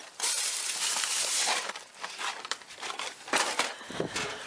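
Cardboard boxes and packaging rustling, scraping and crumpling as they are handled and shifted about, with a sharp clatter at about three and a half seconds and a dull thump just after.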